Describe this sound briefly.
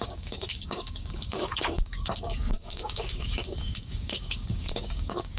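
Whole cumin seeds, dried red chillies and a bay leaf spluttering in hot oil in a kadai: many sharp, irregular pops over a steady high sizzle.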